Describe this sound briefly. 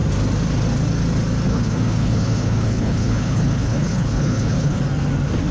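Engine of an open off-road buggy running while it drives along a dirt track. The low engine note holds steady and eases off and picks up again a few times.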